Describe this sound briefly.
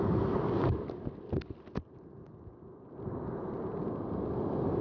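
Surf breaking and washing through the shallows, with wind rumbling on the microphone.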